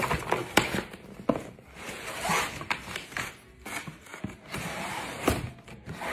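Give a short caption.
Cardboard box flaps and a large paper shopping bag being handled and pulled out of a box: irregular rustling and crinkling with scrapes and knocks.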